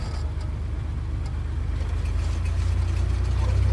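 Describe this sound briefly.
Sports car driving, its engine giving a steady deep rumble with no sharp revs.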